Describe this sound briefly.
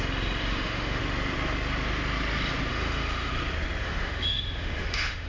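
Vehicle engine running steadily under road and wind rumble while riding.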